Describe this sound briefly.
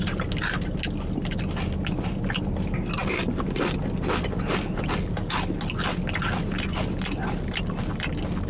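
Ghost pepper tortilla chips being bitten and chewed close by: a run of quick, irregular crunches.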